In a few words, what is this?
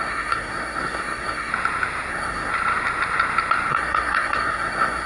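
paintball gun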